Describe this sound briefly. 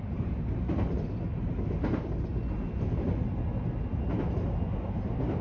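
JR Kyushu 813 series electric train under way, heard from inside the front car.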